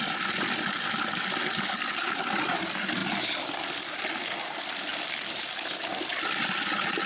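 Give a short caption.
Water from an outdoor standpipe tap pouring steadily into a plastic bucket of water, splashing as leafy greens are rinsed under the stream.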